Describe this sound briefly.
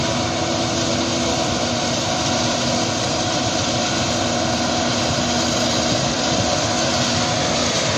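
Claas Jaguar self-propelled forage harvester chopping maize, with the tractor and trailer running alongside: a steady engine drone with a constant hum.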